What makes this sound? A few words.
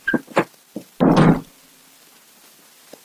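knocks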